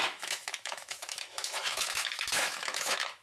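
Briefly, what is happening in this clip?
Plastic packaging bag crinkling as it is handled and opened: a dense stretch of crinkling.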